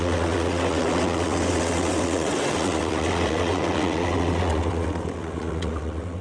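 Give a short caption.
Two Renfe class 333.3 diesel locomotives working in multiple, hauling a train of cement tank wagons past at close range.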